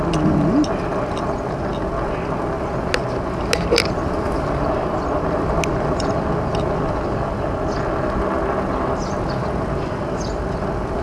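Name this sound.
bicycle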